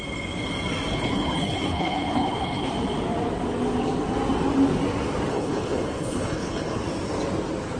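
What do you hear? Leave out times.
Kawasaki C151A metro train departing, its traction motors whining upward in pitch as it gathers speed over a steady wheel-on-rail rumble.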